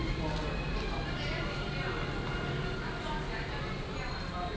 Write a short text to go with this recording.
in the Public retail market, walking in the market, Binaural recordings, Sony PCM D100+ Soundman OKM II